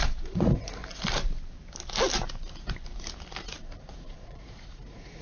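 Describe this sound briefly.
Foil wrapper of a 2020 Bowman Chrome trading-card pack being torn open and crinkled by gloved hands.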